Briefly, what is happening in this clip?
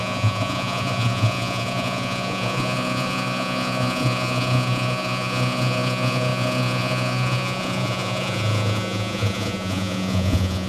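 Portable fire pump's engine running hard while pumping water out to the hose lines and jets.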